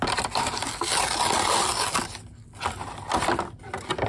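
Cardboard packaging being torn and a clear plastic blister tray crinkling as it is pulled out of the box: a continuous rustle, a brief pause, then several sharp crackles near the end.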